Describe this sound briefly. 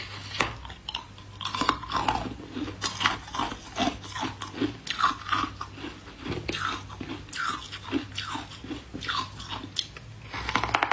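A solid block of hard ice bitten and chewed.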